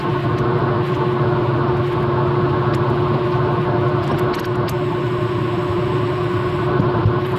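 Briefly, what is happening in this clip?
A small electric machine running with a steady hum.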